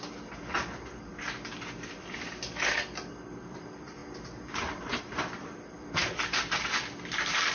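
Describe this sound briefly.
Plastic food packaging crinkling and rustling in bursts as packets are opened and handled.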